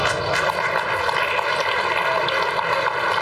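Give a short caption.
Audience laughing and clapping in a steady wash of noise after a joke.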